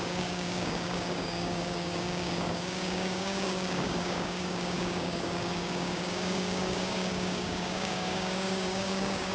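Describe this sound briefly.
Quadcopter drone's motors and propellers whining steadily, heard through its own onboard camera, with wind rushing on the microphone.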